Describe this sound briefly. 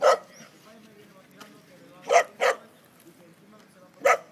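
A dog barking in play.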